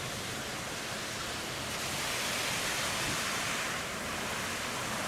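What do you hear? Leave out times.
Steady rushing of flash-flood water.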